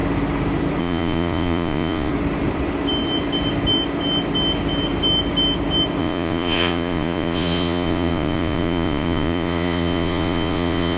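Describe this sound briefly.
A Metrobus transit bus idling at a stop, its engine giving a steady hum with a constant drone.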